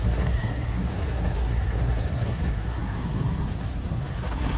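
Several high-performance powerboat engines idling together at low speed, a deep steady rumble.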